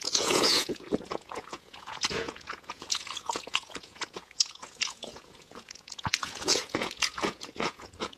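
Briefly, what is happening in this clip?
Close-miked eating sounds: a person biting, chewing and sucking on sauce-coated braised meat, with wet mouth clicks and smacks throughout and a few louder bites or slurps along the way.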